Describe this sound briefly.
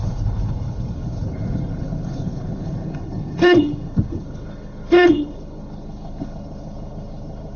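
Car horn honking in five short toots, two of them close together and the last one quieter, over the low hum of the car's engine as it rolls slowly, heard from inside the car.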